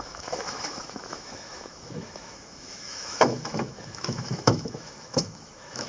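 A canoe swung off a portager's shoulders into shallow lake water, with wading splashes. Three sharp knocks and splashes come from about three seconds in as the hull comes down onto the water; the first two are the loudest.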